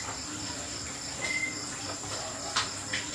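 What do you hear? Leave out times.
Crickets chirring steadily in a high, fast pulsing trill.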